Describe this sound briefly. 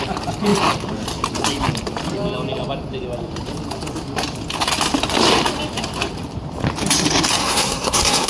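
Armoured sword-and-shield fight: steel swords striking shields and plate armour in clusters of sharp clangs and knocks, with short lulls between exchanges.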